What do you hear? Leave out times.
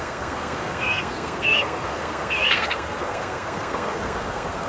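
Chuya mountain river rushing in a steady, even roar of water.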